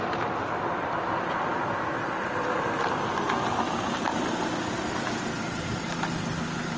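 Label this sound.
car engine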